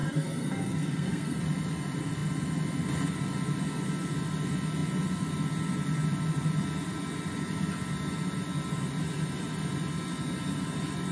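A forge burner running steadily, a constant low rushing noise, while a damascus billet heats in the fire. There are a few light metallic clinks right at the start.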